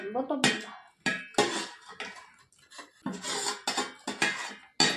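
Steel spoons scraping and clinking against metal plates as rice and curry are scooped up, in a run of short irregular clinks.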